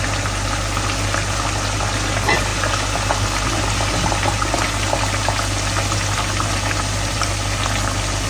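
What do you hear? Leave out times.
Hot oil sizzling and bubbling steadily in a frying pan as rice-flour batter handesh deep-fry, with scattered small crackles.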